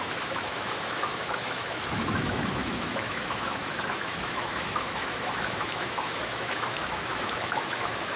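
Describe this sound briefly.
Heavy thunderstorm rain falling steadily.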